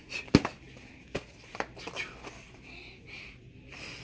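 A few sharp knocks of padded boxing gloves striking in play, the loudest about half a second in and a softer one near the end.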